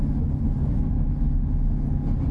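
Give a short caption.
Running sound of a 103 series 3550 subseries resistor-controlled electric train under way: a steady low hum and rumble of wheels on rail.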